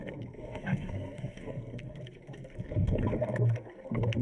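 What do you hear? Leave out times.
Scuba regulator breathing underwater.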